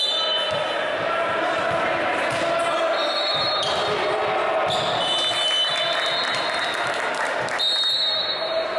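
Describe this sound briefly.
Indoor volleyball rally: a ball being struck and sneakers squeaking on the hardwood floor, over the voices of players and spectators echoing in the hall.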